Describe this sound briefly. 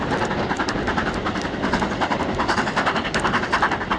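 BR Standard Class 7 'Britannia' steam locomotive 70013 working hard with a train, its exhaust beats heard from an open carriage window with wind rushing over the microphone. Scattered sharp clicks are char thrown from the smokebox striking the camera.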